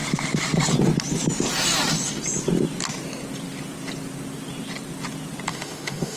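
A quick run of light knocks and clicks, then a short rush of noise about one and a half seconds in and one more sharp click a second later. Only faint scattered ticks follow.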